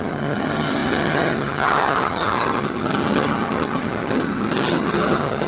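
Small engine of a Piaggio Ape three-wheeled light truck running as it drives up, with a brief louder noise about one and a half seconds in.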